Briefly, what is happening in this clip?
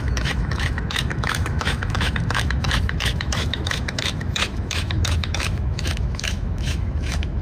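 Hand-twisted wooden spice mill grinding seasoning: a fast, continuous run of crunching clicks from the grinding mechanism.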